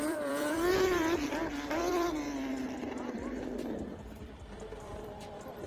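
A small motorcycle riding along a dirt road. Over it, a long wordless voice wavers up and down in pitch for about four seconds, then fades.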